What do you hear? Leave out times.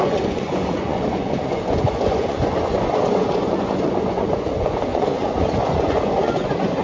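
Passenger train hauled by an electric locomotive passing close by.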